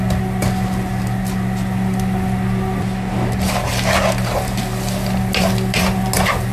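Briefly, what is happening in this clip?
Wooden spatula scraping and knocking against a nonstick wok while stirring brown sugar as it melts into syrup.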